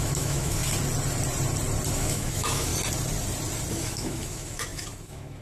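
Gas stove burner running steadily under a wire grill rack, with a few sharp metal clinks as roasted chicken gizzards are lifted off the rack into a steel bowl. The sound fades out near the end.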